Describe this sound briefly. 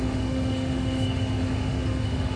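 Jet airliner's engines at takeoff power, heard from inside the cabin: a loud, steady roar with a deep rumble and a thin high whine, through the takeoff roll and liftoff.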